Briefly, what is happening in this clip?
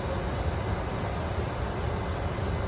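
Steady flight-deck noise of a Gulfstream G550 business jet in flight on approach: an even rushing of airflow and aircraft systems, heaviest in the low end.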